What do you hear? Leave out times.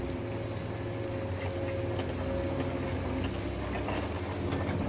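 Small electric winch motor and gearing of an RC crane running steadily as it hoists a load, a low hum with a few held whining tones and occasional faint clicks.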